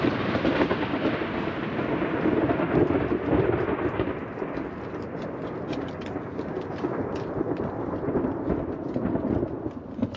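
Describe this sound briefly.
Steady rain on a tent with scattered drop ticks.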